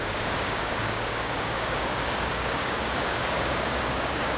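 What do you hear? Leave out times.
Fast mountain river rushing over rocks in white-water rapids: a loud, steady rush of water.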